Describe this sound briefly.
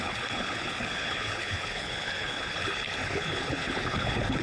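Underwater sound picked up through an action camera's waterproof housing: a steady, muffled water noise.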